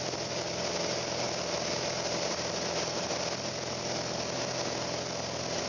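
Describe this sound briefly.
Piper Cherokee Arrow's piston engine and propeller running steadily in flight, heard from inside the cabin with a constant hiss of airflow over it.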